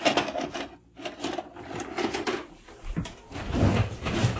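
A VHS cassette is pushed into a VCR's front loading slot, with a quick run of clicks and clunks as the loading mechanism takes it in. Heavier low clunks and rumbling follow near the end.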